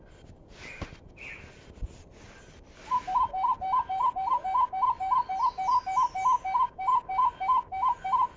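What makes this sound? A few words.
bird call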